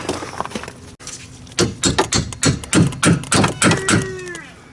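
Hammer driving a leaf-spring bolt through new suspension bushings: a fast run of sharp metal strikes, about five a second, after a couple of seconds of lighter clicking. The last strike rings briefly.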